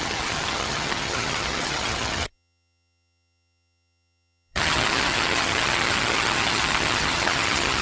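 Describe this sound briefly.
Rain and running floodwater: a steady hiss.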